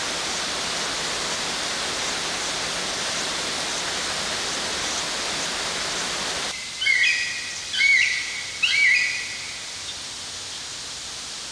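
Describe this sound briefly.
Artificial rain from a glasshouse rain system falling steadily on dense tropical foliage, an even hiss.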